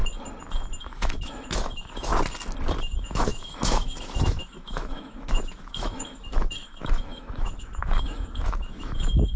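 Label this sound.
footsteps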